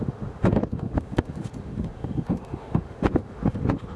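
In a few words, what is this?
wind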